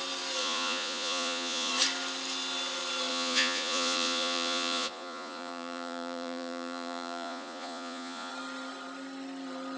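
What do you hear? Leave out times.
Gut ship's grab-crane machinery running at double speed: a steady engine and winch hum whose pitch shifts slightly with the load, with a few sharp metallic knocks from the working grab.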